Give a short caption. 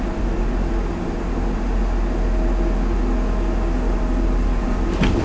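Hanshin Line express train running at speed, heard from inside the passenger car: a steady low rumble of wheels on rail with a faint steady hum.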